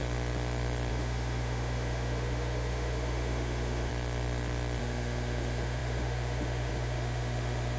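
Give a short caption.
Steady electrical mains hum and buzz in the microphone line, with many overtones.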